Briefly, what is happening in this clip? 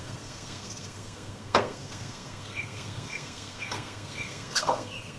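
Small birds chirping in short repeated calls.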